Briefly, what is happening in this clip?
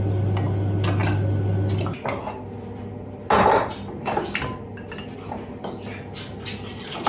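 Cooking oil pouring from a large plastic jug through a funnel into a glass bottle.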